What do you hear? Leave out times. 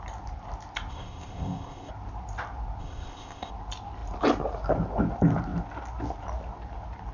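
Two people eating fish, okra soup and pounded yam by hand, heard up close: steady chewing and wet mouth clicks, with a few louder smacks. A faint steady hum runs underneath.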